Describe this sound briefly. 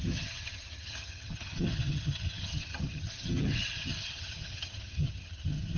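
Marinated salmon fillets frying in hot oil in a small pot on a butane gas cooker: a steady sizzle, with irregular low rumbles underneath.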